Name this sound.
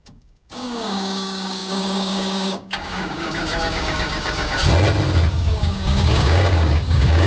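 car engine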